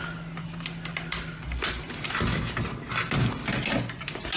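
A few light clicks and knocks of handling as an LCD TV's power supply circuit board is lifted and turned round, the loudest a little over three seconds in.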